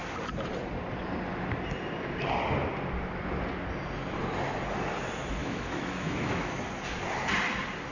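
Steady low hum and noise of a squash hall, with a few scattered thuds and knocks.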